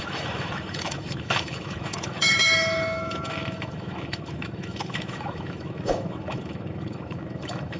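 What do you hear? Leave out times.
Knocks and thuds on a small outrigger fishing boat.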